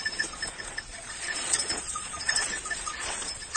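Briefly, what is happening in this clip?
Small bells on a grazing flock of Kıvırcık sheep clinking faintly on and off, with light scattered crunching as the sheep crop the grass.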